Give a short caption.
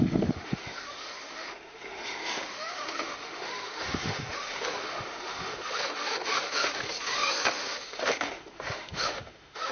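Radio-controlled scale rock crawlers' electric motors and geartrains whining as the trucks creep over rough rocks.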